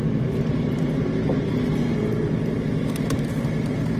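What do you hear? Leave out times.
Road traffic passing across an intersection, heard from inside a stopped car with its window open, over a steady low engine rumble. A few light clicks come through.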